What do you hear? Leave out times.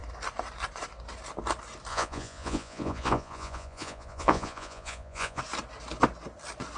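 Thin printed paper being torn by hand, in many short rips and rustles that come and go.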